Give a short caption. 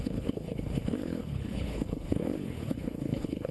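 Off-road dirt bike engine heard up close from on board, revving up and falling off again and again as the rider works the throttle and shifts along a tight trail. Rattles and scrapes from the bike over rough ground and brush.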